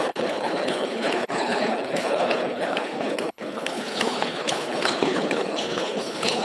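Table tennis ball clicking off bats and the table in quick, irregular strikes during a rally, over a steady murmur of voices echoing in a large hall.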